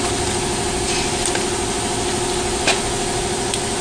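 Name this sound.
machine hum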